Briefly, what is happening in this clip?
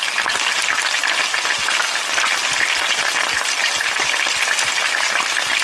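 Food frying in hot oil in a wok, a dense crackling sizzle.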